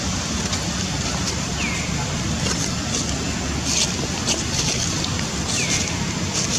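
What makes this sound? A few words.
ambient noise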